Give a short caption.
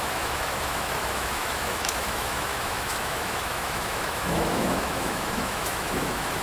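Steady rain falling.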